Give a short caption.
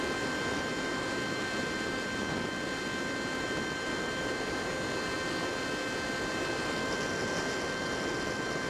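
The electric motor and propeller of a TechOne Mercury RC foam plane, heard from a camera on the airframe: a steady whine over the rush of air while the plane holds a constant throttle in flight.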